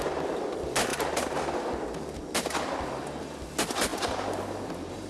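Shotguns firing during a duck hunt: about six shots in quick pairs, each trailing off in an echo.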